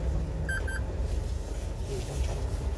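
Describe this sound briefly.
Truck driving up a steep mountain road: a steady low rumble of engine and road noise.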